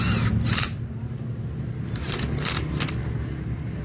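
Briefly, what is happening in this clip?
Corded electric screwdriver whirring in runs as it drives the clutch spring bolts of a motorcycle engine, with sharp clicks now and then from its slip clutch as each bolt reaches the set tightness.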